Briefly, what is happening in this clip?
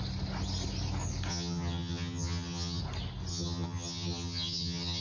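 Soft, irregular hoofbeats of a horse jogging on arena sand.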